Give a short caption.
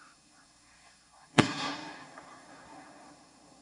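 A consumer fireworks cake shot breaking in the air.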